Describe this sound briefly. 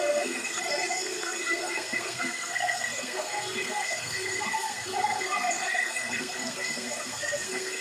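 Electric soap extruder running: a steady motor whine over a continuous rushing noise.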